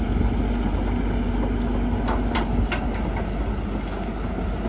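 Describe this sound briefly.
Steady low engine-like drone from an RC construction machine.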